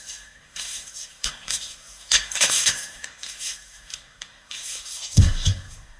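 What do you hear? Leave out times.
A deck of tarot cards being shuffled by hand: cards sliding and rustling against each other in short bursts.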